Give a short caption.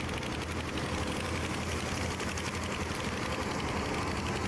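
Hydraulic excavator's diesel engine running under working load with a fast, even clatter.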